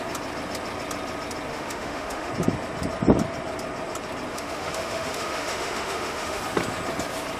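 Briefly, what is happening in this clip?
GAZ Gazelle Business truck engine idling steadily, heard from inside the cab.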